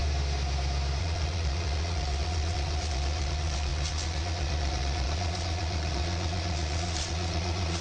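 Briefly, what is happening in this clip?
1994 Ford F-150 engine running at a fast idle just after a cold start at 19°F, heard right at the tailpipe.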